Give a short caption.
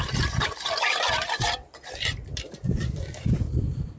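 A metal spoon stirring and scraping a thin liquid seasoning around a small stainless steel bowl, with liquid sloshing.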